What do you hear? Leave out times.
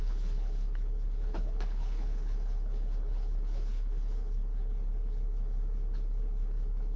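A single-deck bus's diesel engine running with a steady deep drone and hum, heard from inside the passenger saloon.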